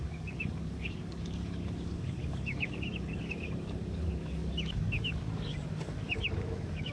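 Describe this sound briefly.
Muscovy ducklings peeping over and over in short high chirps as the flock feeds, over a steady low hum.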